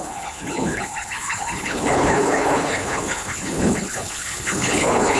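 Great hornbill giving honking calls, with other birds chirping and a steady high insect drone behind.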